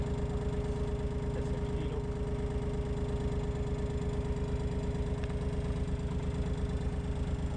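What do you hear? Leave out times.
Komatsu WA20-2E wheel loader's 1,200 cc three-cylinder 3D78 diesel engine running steadily at an even speed, heard from inside the cab, with a steady whine over the rapid firing beat.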